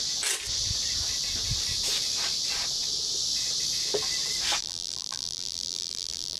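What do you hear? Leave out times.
Gunshots on an outdoor range over a steady high buzz of insects.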